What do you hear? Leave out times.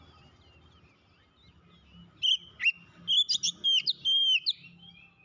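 Oriental magpie-robin singing.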